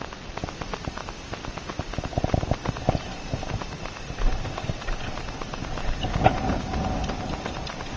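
Rapid, rhythmic clicking of a spinning reel being cranked on a lure retrieve.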